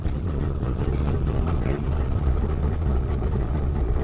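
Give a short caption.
Jet outboard motor on a jon boat, run hard, with rushing wind and water.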